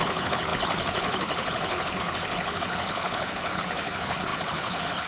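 Miniature steam traction engine chuffing past with a rapid, even exhaust beat.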